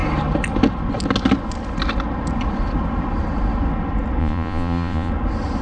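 A few light clicks and knocks in the first couple of seconds, handling noise in a kayak as a freshly landed bass is dealt with, over a steady low rumble.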